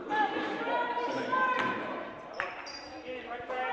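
Basketball game sound on a hardwood gym court: a ball bouncing, short sneaker squeaks and scattered voices of players and crowd, heard in a large hall.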